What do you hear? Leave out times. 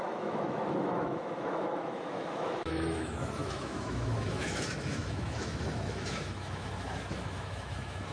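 Semi-truck diesel engines running as the big rigs drive slowly by.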